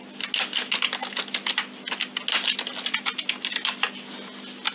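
Typing on a computer keyboard: a quick, irregular run of key clicks that starts about half a second in and thins out near the end.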